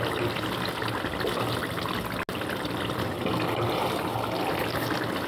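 Spiced mutton gravy simmering in a kadhai on the stove, bubbling and spitting: a steady hiss with scattered small pops.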